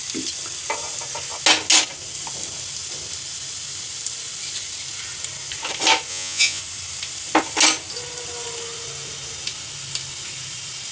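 Chopped onion sizzling in hot ghee in a small tadka pan, being browned for a tempering. There is a steady sizzle throughout, with a few sharp knocks of a metal spoon against the pan, in pairs about two seconds in and again near six and eight seconds.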